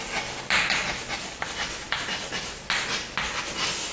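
Chalk writing on a chalkboard: faint scratching, broken by several sharp taps as the letters are formed.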